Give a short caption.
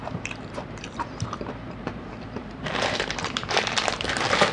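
Crunchy snack being chewed close to the microphone, with a run of crisp crunches.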